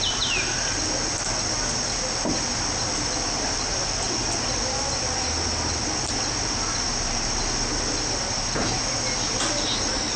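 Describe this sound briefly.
A steady, high-pitched insect chorus. It is broken by two short runs of quick falling chirps and a few scattered clicks and knocks.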